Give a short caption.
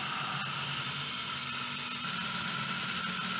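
Electric food processor running steadily at full speed, its blade chopping slices of bread into crumbs.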